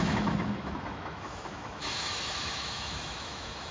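Scania P410 truck's diesel engine fading out in the first second, then about two seconds in a sudden steady hiss of air from the truck's pneumatic brake system.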